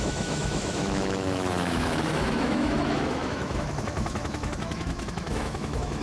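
Helicopter rotor chopping steadily, with an engine note that falls in pitch as it flies past about one to two seconds in.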